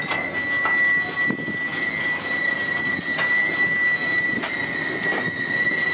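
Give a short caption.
Freight train of tank cars rolling slowly past, its wheels squealing in a steady high-pitched tone over the rumble and clicking of wheels on the rails.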